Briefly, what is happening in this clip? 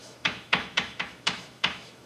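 Chalk tapping and scraping on a blackboard as a formula is written.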